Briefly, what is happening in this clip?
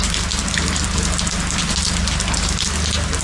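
Steady rain falling, with many separate drops ticking close by, over a low steady hum.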